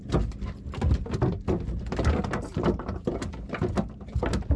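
A rapid, irregular run of knocks and thumps, several a second, each with a dull low thud beneath it.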